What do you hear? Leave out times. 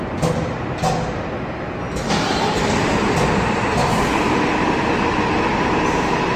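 Diesel engine of a Nova Bus LFS city bus starting up: a hiss of air and a few clicks.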